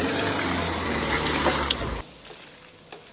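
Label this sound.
off-road vehicle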